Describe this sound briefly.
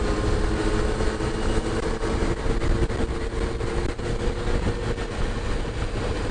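Kawasaki inline-four motorcycle engine running under way, its pitch rising and falling gently as engine speed changes, over a heavy rush of wind and road noise.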